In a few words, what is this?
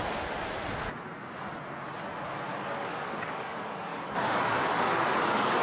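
vehicle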